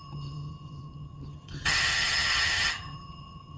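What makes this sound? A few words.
telephone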